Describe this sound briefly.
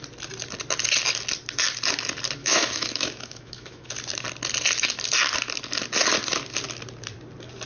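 Foil wrappers of Topps Chrome baseball card packs crinkling and tearing as packs are ripped open one after another, in repeated uneven bursts.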